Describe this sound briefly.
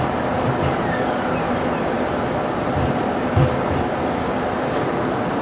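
A steady high-pitched pulsing insect trill over a constant hiss, with faint scratches and light taps of a pencil drawing on paper.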